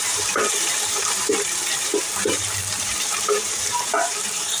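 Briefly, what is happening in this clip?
Peas, chopped tomato and onion sizzling in hot oil in a nonstick kadhai, with a steady frying hiss and a spatula scraping and tapping against the pan at irregular moments as the vegetables are stirred.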